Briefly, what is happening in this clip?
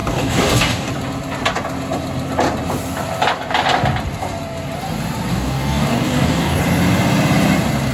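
Side-loading garbage truck's diesel engine running.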